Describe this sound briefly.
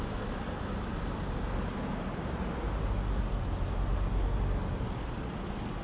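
Steady rumble of road traffic on a city street, with vehicles running past.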